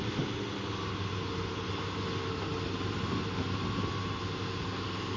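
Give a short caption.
Hydraulic crawler excavator's diesel engine running under load with a steady hydraulic whine, while its steel tracks and bucket clank and knock against the trailer ramps and deck as it struggles up onto a lowboy trailer.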